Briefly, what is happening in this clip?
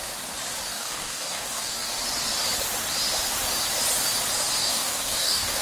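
Small mountain stream flowing over rocks, a steady rush of water, with a high pulsing buzz running through it.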